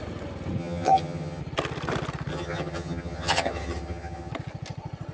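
Small single-cylinder motorcycle engine, a Honda Pop 100, idling with an even, fast low putter. A single sharp click about half a second in is the loudest sound, with a few faint knocks later.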